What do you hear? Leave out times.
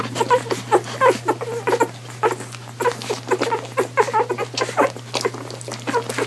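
A litter of newborn Bernese mountain dog puppies nursing, making a continuous stream of many small squeaks and grunts as they suckle. A steady low hum runs underneath.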